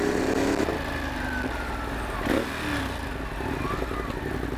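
Ducati motorcycle engine running under way at low speed, heard from the rider's position. The engine note drops about a second in and then carries on at low revs.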